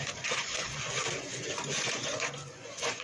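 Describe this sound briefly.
Newspaper wrapping rustling and crinkling as it is handled and bound with string, with irregular small crackles.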